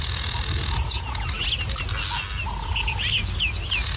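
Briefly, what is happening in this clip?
Night ambience of many short chirping calls from small animals, each a quick high chirp dropping in pitch, repeated all through, over a steady low background rumble.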